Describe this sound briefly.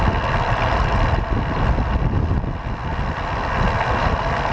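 Steady wind rumble and road noise from a camera riding on a moving road bicycle.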